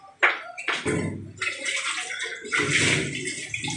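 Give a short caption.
A few sharp metal clanks of kitchenware being handled.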